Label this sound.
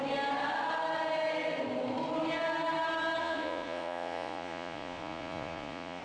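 choir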